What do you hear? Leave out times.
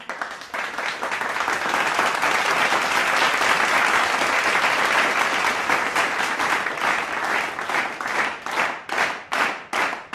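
Crowd cheering and applauding.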